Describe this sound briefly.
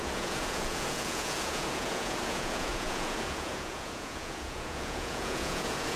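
Ocean waves washing along the side of a cruise ship under way.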